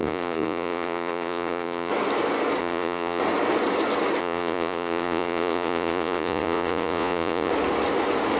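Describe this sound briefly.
Eggplant curry simmering steadily in a pan on an induction hob.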